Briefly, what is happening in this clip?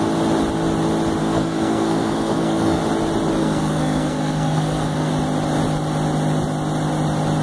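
Motorboat engine running steadily while towing two kneeboarders.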